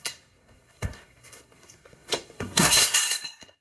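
2020 Jeep Cherokee Trailhawk falling off a Hi-Lift jack: a heavy thud about a second in, then a loud metallic crash with ringing as the steel jack clatters onto the concrete floor, dying away before the end. The owner puts the fall down to the unlocked steering letting the raised front wheel turn and pull the Jeep forward off the jack.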